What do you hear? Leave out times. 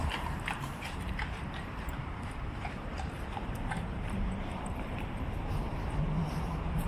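Horse hooves clip-clopping on the street as a horse-drawn carriage passes, over the steady hiss of city traffic.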